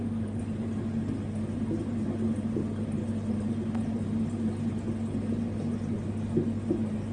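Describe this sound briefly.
Aquarium sponge filter bubbling steadily, with small irregular bubble pops over a steady low hum.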